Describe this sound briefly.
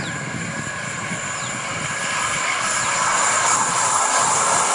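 WAM-4 electric locomotive and its passenger coaches passing at speed.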